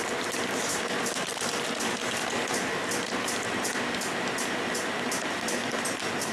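Plastic model-kit parts bag crinkling as a clear plastic parts tree is handled, giving soft scattered crackles and clicks over a faint steady hum.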